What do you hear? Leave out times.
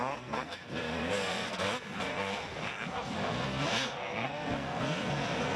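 Several 250cc two-stroke motocross bikes racing at once, their engines revving up and down through the gears.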